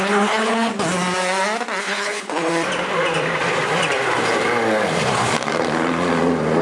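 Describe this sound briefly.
Rally cars driven hard one after another on a stage, their engines revving up and dropping back with each gear change and corner.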